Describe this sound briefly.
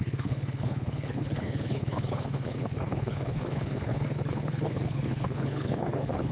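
Small commuter motorcycle's engine running steadily at low speed while the bike rides slowly over a rough gravel track, its engine noise one the rider calls bad.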